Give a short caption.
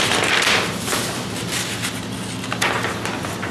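Paper instruction booklet rustling as its pages are handled and flipped, in a few short bursts.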